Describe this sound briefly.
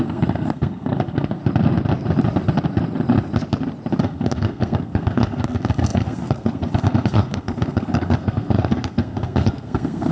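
A large starmine firework barrage: aerial shells bursting in rapid, continuous succession, a dense mass of booms and crackling.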